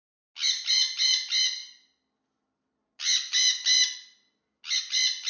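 Macaw squawking in three bursts of about four quick calls each, roughly three calls a second, with a gap of about a second between bursts.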